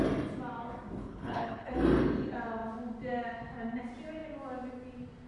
Pasteurova, Ústí nad Labem-Ústí nad Labem-město, Česko - Lecture History of Photograph No.1
Lecture. History of photograph_ No.1 Room 420
2 October 2017, 14:00